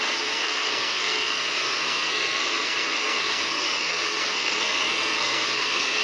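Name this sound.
blender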